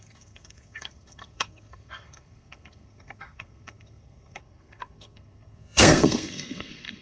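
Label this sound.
rifle shot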